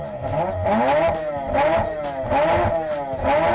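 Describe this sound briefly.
Peripheral-ported rotary engine of a rally car, heard from onboard, revving up and dropping back repeatedly.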